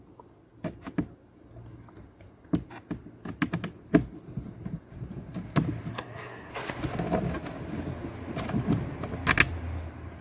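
Irregular clicks, taps and light knocks of hands and a Phillips screwdriver working at the plastic cabin-filter cover behind a car's glovebox, with some rustling handling in between.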